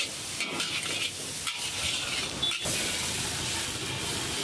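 Green chillies and garlic sizzling in a hot iron wok while a metal ladle stirs and scrapes the pan, with three sharp scrapes about a second apart. Near the end, water poured into the hot wok hisses and bubbles.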